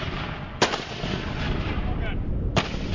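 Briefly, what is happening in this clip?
Mortar fire on a live-fire range.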